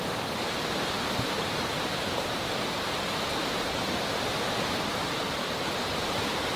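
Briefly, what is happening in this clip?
Steady rushing of a swollen, fast-flowing river mixed with falling rain.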